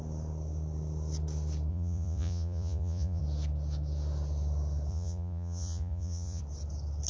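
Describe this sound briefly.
Paintbrush loaded with oil paint scraping and dabbing across a canvas in short, scratchy strokes.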